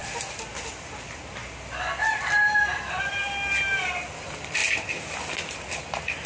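A rooster crows once, a call of about two seconds. It is followed by a few sharp clicks and rustles from hands working mushroom substrate in a metal basin.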